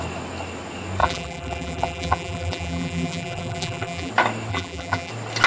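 Scattered, irregular metallic clicks and clinks of a tool and loose hardware while the last screw holding a throttle body is undone, with two sharper knocks near the end. A low steady hum sits underneath.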